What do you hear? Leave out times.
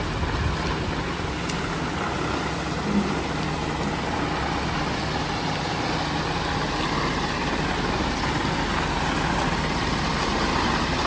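Heavy truck's diesel engine running steadily at low speed as a tractor unit moves slowly across a yard.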